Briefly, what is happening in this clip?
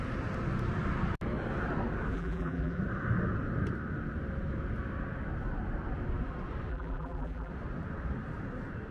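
Steady rumble of road traffic crossing the bridge.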